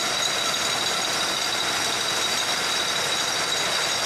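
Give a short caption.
Rotary beer bottle filler running at maximum speed: a dense, unbroken rattle of glass bottles moving through the machine, with a steady high whine over it.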